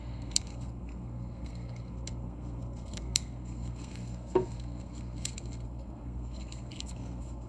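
Small metal clicks and scrapes as gloved fingers work the retention plate of a vintage Williams NM-51 quarter-inch ratchet into the grooves of its head. A few sharper clicks stand out, the loudest about four seconds in with a brief ring, over a steady low hum.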